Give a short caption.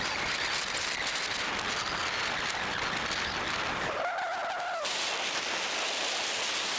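Loud, steady road and wind noise from a car travelling at speed along a motorway.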